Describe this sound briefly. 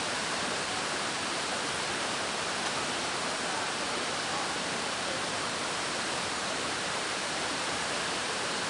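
Tall waterfall plunging into its pool: a steady, loud rush of falling water.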